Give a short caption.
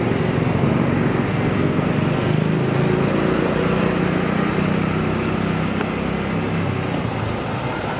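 Street ambience of road traffic running, with people talking in the background.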